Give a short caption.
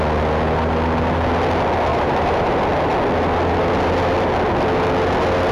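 Formula 1600 race car engine at racing speed, its pitch repeatedly climbing as it accelerates and dropping back at gear changes, under a loud steady rush of noise.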